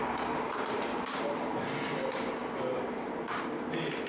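Scattered keystrokes on a computer keyboard as a terminal command is typed: about five sharp, faint clicks spaced unevenly, the loudest about a second in and another near the end.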